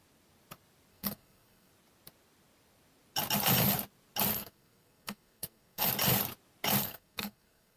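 Black sewing machine stitching in short runs, about five bursts of a fraction of a second each, starting about halfway through with brief clicks between them. A few single clicks come before the stitching starts.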